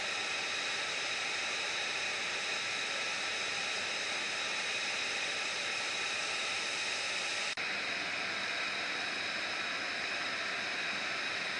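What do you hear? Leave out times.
F-35B's Pratt & Whitney F135 jet engine running at idle, a steady high whine over a constant rush of air.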